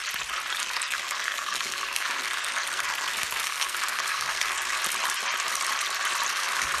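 Hot oil sizzling steadily in a wok as batter-coated chicken pieces fry.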